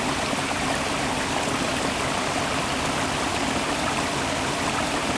Valea Morilor Park, Chișinău, Moldova - The streamflow from the valley of the mills.
The recording of one of the streamflow from the "Valley of the mills" park.
Recorded with a Zoom H6 (SSH-6 mic)